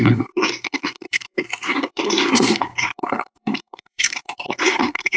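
Chewing a mouthful of powdery freezer frost: a run of irregular crunches, with the sharpest crunch about two and a half seconds in.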